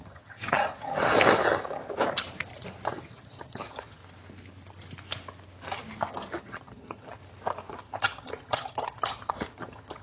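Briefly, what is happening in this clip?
Close-miked eating: a person biting and chewing bone-in mutton curry, with many short wet clicks and smacks.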